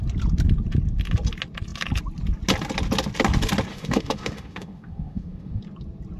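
Irregular clattering knocks and scrapes of handling in a small fishing boat, busiest about three to four seconds in, over a steady low rumble of wind on the microphone.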